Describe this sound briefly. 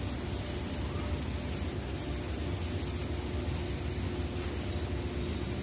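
Loud, steady machinery noise around a robotic bag-palletizing line, an even hiss-like din with a faint steady hum.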